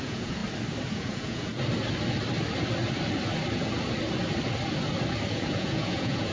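Shallow stream water running over pebbles, a steady rushing that gets louder about one and a half seconds in.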